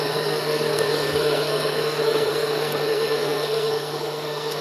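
Electric kitchen blender running steadily: a constant motor hum under an even whirring rush.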